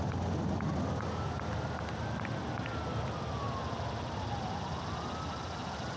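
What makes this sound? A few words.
siren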